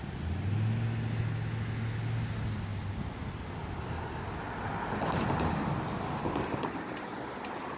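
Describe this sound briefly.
Road traffic passing on a city street.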